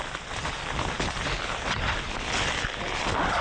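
Strong wind gusts buffeting the microphone and a tent in a thunderstorm, the loose tent fabric flapping and snapping in irregular sharp cracks over heavy low wind noise.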